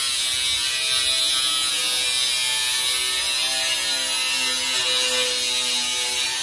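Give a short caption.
Cordless angle grinder cutting through a steel oil drum, its motor whining steadily while the disc grinds the metal, the pitch wavering under load; its battery is nearly flat.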